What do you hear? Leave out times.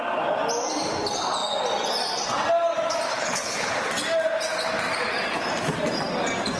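Basketball game sounds in a gym: the ball bouncing on the hardwood court amid voices calling out, echoing in a large hall.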